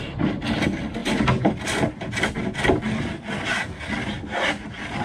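Hand tool shaving the edge of a plywood form in quick, repeated strokes, trimming oversize, damp plywood to fit.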